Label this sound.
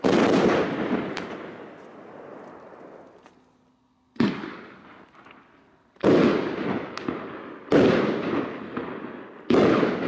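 fireworks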